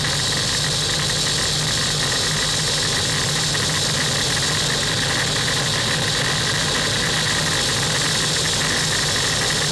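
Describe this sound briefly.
Microlight aircraft engine and propeller running loud and steady at constant power, with a high, steady whine over the low drone.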